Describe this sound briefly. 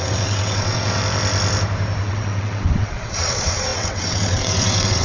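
A steady low machine hum of engine-driven construction equipment under outdoor noise.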